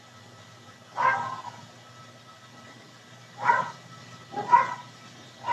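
A dog barking faintly in the background, four short barks a second or so apart.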